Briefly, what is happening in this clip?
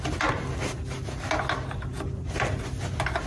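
Light, irregular metal clicks and rubbing as a fuel injector line nut is turned down onto its injector with a small wrench, over a steady low hum.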